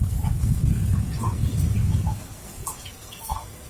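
Heavy rain with gusts of wind buffeting the microphone. The wind rumble eases a little past two seconds in and picks up again near the end, with scattered drops ticking and dripping.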